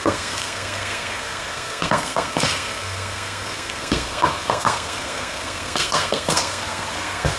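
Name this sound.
taps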